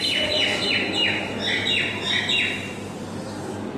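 A small bird chirping: a quick, regular run of short high notes, each falling in pitch, about three a second, stopping near three seconds in.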